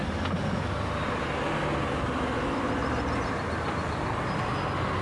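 Steady outdoor background rumble with a soft hiss, even in level throughout.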